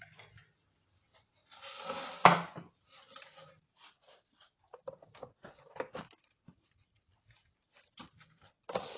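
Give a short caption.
Handling sounds from an oval speaker driver and a PVC speaker tube being fitted and set on a table: scattered taps, rustles and knocks.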